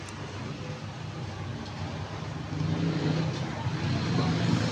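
A motor vehicle engine running with a steady low hum that grows louder a little past halfway.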